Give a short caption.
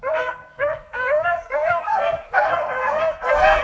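Rabbit-hunting dogs baying and yelping almost without a break as they run a rabbit, the calls overlapping.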